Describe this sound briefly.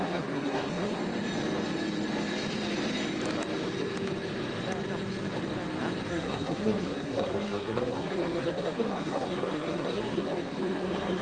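San Francisco cable car running along its street rails: a steady rumble and clatter from the car and track.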